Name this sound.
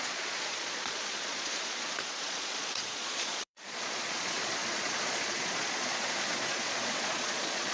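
stream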